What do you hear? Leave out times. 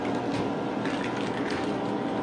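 Light, scattered taps and clicks of kittens batting a small plastic ball across a rug and wooden floor.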